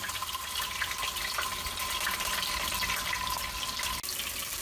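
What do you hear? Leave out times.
Pieces of barramundi shallow-frying in hot oil in a stainless steel pan: a steady sizzle with scattered crackles and pops.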